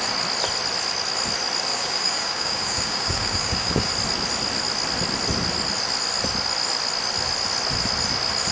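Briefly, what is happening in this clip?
Steady, high-pitched chorus of crickets and other insects.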